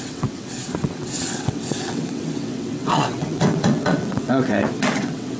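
A spoon stirring peas in a stainless steel saucepan: scraping against the pot with scattered light clinks and knocks, busiest in the second half.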